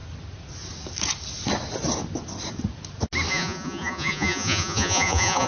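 Footsteps rustling and crunching through dry leaves and twigs, starting about half a second in, with a couple of sharper snaps late on. Over them, from about three and a half seconds in, a small bird gives short chirps, repeated irregularly.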